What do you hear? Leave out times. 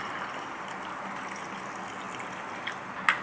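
Liquid pouring softly into a glass measuring cup.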